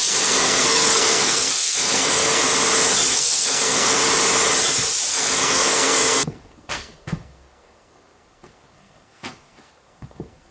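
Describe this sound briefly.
Airless paint sprayer gun hissing as it atomises paint onto a wall.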